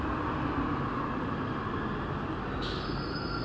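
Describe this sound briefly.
Santiago Metro NS16 train's running noise heard from inside the driver's cab as it slows into a station, slowly getting quieter.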